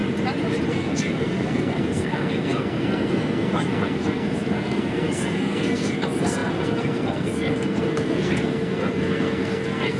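Cabin noise inside a Boeing 737-800 on descent: a loud, steady roar of CFM56 engines and airflow over the fuselage, with a steady hum running through it.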